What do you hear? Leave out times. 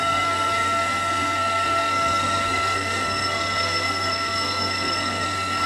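Loud, steady in-flight cabin noise of an MH-53E Sea Dragon helicopter heard with the rear ramp open: engine and rotor noise under several constant high whines.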